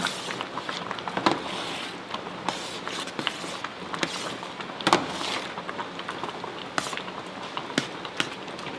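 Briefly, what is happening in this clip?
Metal ladle stirring tteokbokki in a large steel pan, scraping and knocking against the metal over the bubbling of the simmering sauce.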